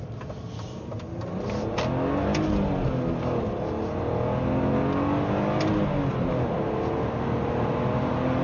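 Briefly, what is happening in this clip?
BMW E46 330Ci's straight-six accelerating hard, heard from inside the cabin on the stock exhaust with new OE catalytic converters, its revs rising and falling a few times.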